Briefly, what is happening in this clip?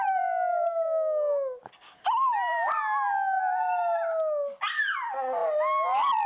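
A woman and her dog howling together: three long howled notes, each sliding slowly down in pitch, with the dog's higher, wavering howls and yelps overlapping them.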